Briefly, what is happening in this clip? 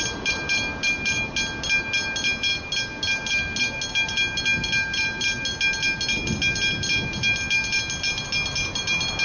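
Two Westinghouse Hybrid mechanical level-crossing bells striking rapidly and continuously, a fast, even clanging with a ringing tone. This is the crossing's warning, sounding for as long as the boom gates are down.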